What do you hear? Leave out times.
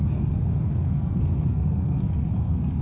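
Loud, steady low rumble inside the cabin of a Boeing 787-10 decelerating on its landing rollout, with spoilers raised after touchdown.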